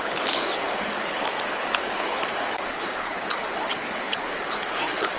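A shallow river runs steadily, with scattered sharp clicks and wet smacks from pineapple being bitten and chewed.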